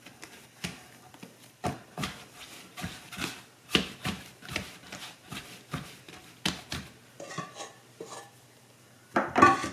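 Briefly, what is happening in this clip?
Kitchen utensils and pans being handled.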